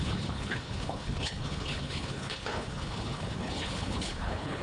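Street food stall ambience: a steady low rumble and hiss, with several short clinks of dishes and cutlery scattered through it.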